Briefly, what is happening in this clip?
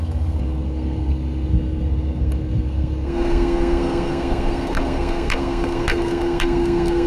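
A Rolls-Royce creeping forward with a steady low engine hum as its tyre rolls over a row of toothpaste tubes.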